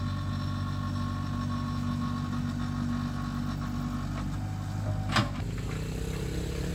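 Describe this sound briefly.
Excavator's diesel engine running steadily.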